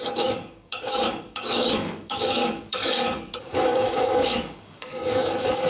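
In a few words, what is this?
metal filing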